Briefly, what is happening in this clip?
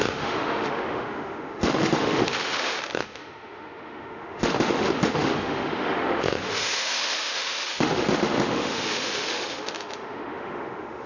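A 21-shot fireworks cake firing.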